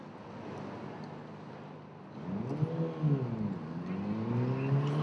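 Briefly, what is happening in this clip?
City street traffic.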